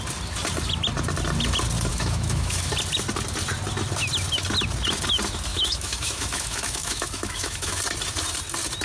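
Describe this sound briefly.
Ducklings peeping in short, high calls scattered throughout as they feed, with light clicking of bills pecking feed off the bottom of an aluminium bowl.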